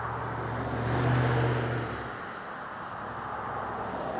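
A motor vehicle's engine hum swelling and fading, like a vehicle passing, over steady outdoor background noise.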